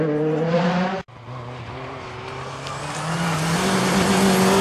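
Hyundai i20 WRC rally car's turbocharged four-cylinder accelerating hard, its pitch rising, cut off suddenly about a second in. A Toyota Celica rally car then approaches on loose gravel, its engine getting steadily louder with a growing hiss of tyres and stones.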